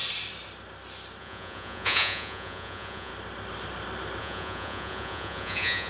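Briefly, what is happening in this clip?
Steady low engine hum under short bursts of a cordless impact wrench rattling and metal clanking, as engine blocks are unbolted from engine stands and set into a tractor's loader bucket.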